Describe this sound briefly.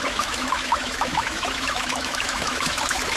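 Water running and trickling at a stone spring basin: a steady rushing hiss.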